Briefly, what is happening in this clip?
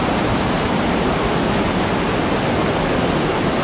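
Mountain stream pouring down a small waterfall and over rocks.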